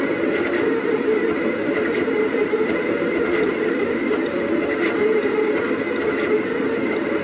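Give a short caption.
Rostock delta 3D printer running mid-print: its stepper motors whir steadily as the print head makes quick small moves, with faint ticking.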